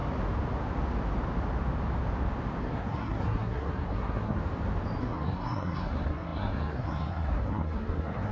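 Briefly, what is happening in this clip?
Steady, even rumble of city road traffic.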